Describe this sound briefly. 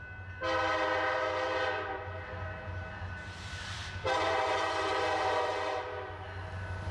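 Freight locomotive air horn sounding a string of long and short blasts, led by Norfolk Southern SD70ACC 1810. The steady low rumble of the diesel locomotives runs underneath. The blasts grow louder as the train draws closer.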